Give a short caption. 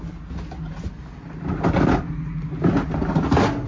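Irregular clicks, taps and rattles of hand tools and small parts being handled while a wire connector on a heat pump's low-pressure switch is replaced.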